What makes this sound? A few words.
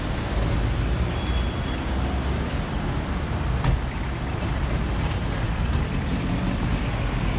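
traffic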